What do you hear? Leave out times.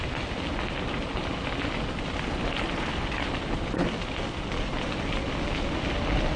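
Riding a bicycle with an action camera: steady crackling rattle and wind on the microphone.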